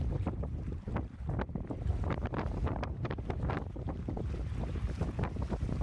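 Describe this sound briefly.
Loud wind buffeting the microphone in gusts, over water washing against a rocky shore.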